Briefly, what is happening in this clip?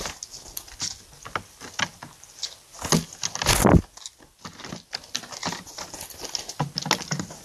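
Irregular taps, knocks and scuffs of Steller's jays landing, hopping and pecking at peanuts in the shell on a flat surface.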